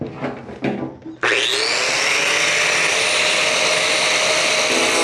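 Handheld power grinder grinding out spot welds in car-body sheet metal. It starts with a few light knocks of handling, then spins up quickly about a second in and runs steadily with a high whine.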